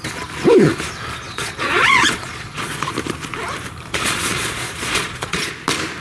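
Green nylon duffel bag being packed and closed by hand, with rustling, zipping and two sharp clicks near the end. About a second in, a short loud animal call falls in pitch, and a higher wavering call follows about two seconds in.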